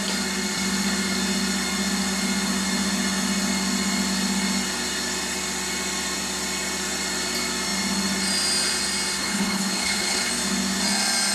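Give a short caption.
LIP 515 benchtop surface grinder's spindle motor running with a steady hum, its motor and grinding wheel not yet balanced.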